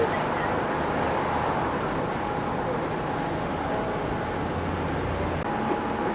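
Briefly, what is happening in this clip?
Street ambience, steady and fairly loud: road traffic with a noisy haze and a faint steady hum.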